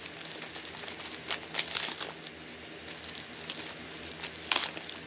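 Packaged soap bars being handled: crinkling wrappers and light clicks of their boxes, with sharper crinkles about one and a half and four and a half seconds in.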